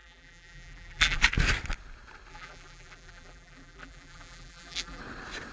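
Snowboards sliding over packed, groomed snow: a loud, gritty edge scrape about a second in, then a steady rushing slide with a couple of sharp knocks near the end.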